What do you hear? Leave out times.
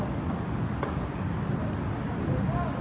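Steady outdoor rumble with faint, distant voices of canoe polo players calling out on the water, and a few short sharp knocks.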